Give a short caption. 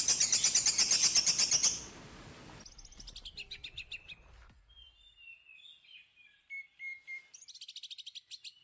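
Lovebird giving a long, very rapid chattering trill (ngekek).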